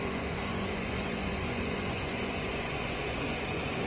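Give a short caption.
Three-layer PE/PPR pipe extrusion line running, a steady mechanical drone with a constant low hum under it.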